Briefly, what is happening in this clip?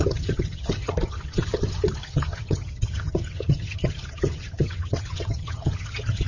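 Water splashing and sloshing in a metal basin as raw lamb liver, heart and kidney are rinsed by hand.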